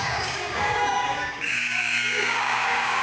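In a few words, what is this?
basketball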